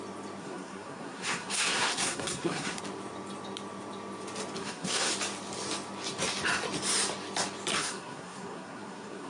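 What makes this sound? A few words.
cat paws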